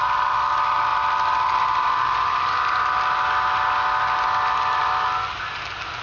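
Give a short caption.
Diesel locomotive horn from a sound-equipped HO scale model train.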